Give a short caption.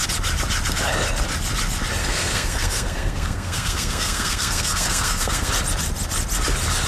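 Paper towel rubbing quickly back and forth over an engraved metal plaque, wiping the excess black lacquer-stick fill off its surface.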